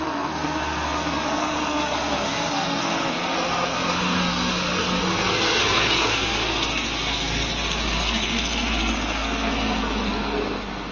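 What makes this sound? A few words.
truck engine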